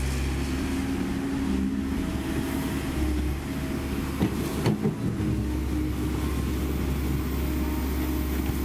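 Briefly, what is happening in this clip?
Komatsu PC130F-7 excavator's diesel engine running steadily under working load, with hydraulic whine tones that step up and down as the boom and bucket move.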